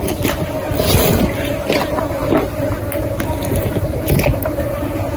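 Komodo dragon gulping down a small animal: a few short, faint crunches and scrapes, the clearest right at the start and about one, two and a half and four seconds in, over a faint steady hum.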